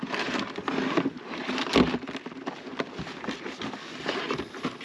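Live mud crabs being handled and sorted: irregular clicks, scrapes and knocks of their hard shells and claws, with one loud knock about two seconds in.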